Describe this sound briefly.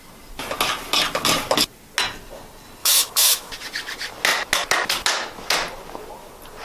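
Hands rubbing and handling things at a table, a string of scratchy rubbing noises.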